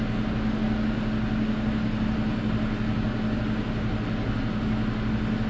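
Steady low hum with an even hiss from a running fan motor.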